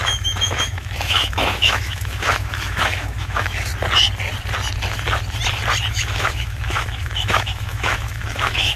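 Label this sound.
footsteps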